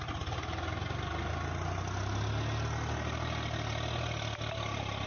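Swaraj 735 FE tractor's three-cylinder diesel engine working hard under load as the tractor climbs up a steep earthen bank out of the field; a steady, loud drone.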